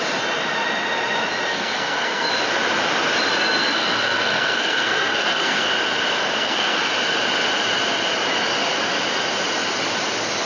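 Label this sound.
train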